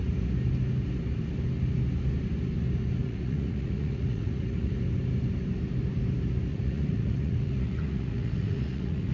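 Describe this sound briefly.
Airliner cabin noise: a steady low drone of jet engines and airflow with a constant hum.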